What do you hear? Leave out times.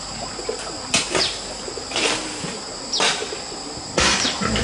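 Steady high drone of insects.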